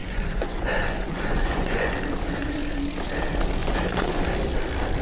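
Mountain bike rolling fast along a sandy dirt singletrack: tyre noise on the trail with a few short rattles and knocks from the bike over bumps, under a steady low rush of wind on the microphone.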